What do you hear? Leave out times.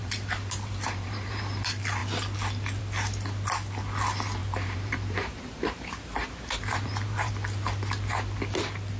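Close-up eating sounds: a person biting and chewing spicy sauced strips by hand, with many sharp mouth clicks and crunches.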